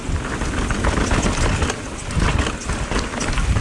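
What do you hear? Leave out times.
Mountain bike descending a rough dirt trail at speed: wind buffeting the action-camera microphone over the steady clatter and crunch of tyres, suspension and chain on roots, rocks and leaves.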